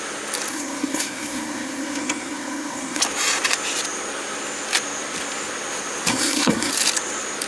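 Handling sounds at a top-loading portable fridge: small clicks and a rustle of a plastic-wrapped tray being lifted out, then one sharp knock about six and a half seconds in as the fridge lid is shut, over a faint steady hiss.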